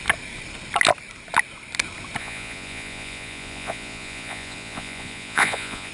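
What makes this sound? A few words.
water lapping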